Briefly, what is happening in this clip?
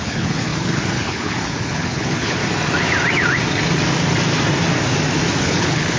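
Street traffic: auto-rickshaw, motorcycle and car engines running.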